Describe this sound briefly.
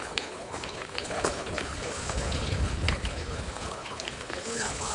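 Indistinct voices of people around a pétanque court.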